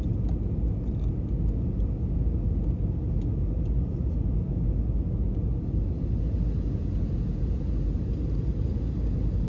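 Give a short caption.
Steady low roar of an airliner cabin in flight on approach: engine and airflow noise.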